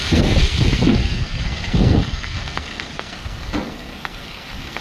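Water splashed onto a hot flat-top griddle hissing into steam around frying eggs, loudest at the start and fading. Gusts of wind buffet the microphone as low rumbles, mostly in the first two seconds.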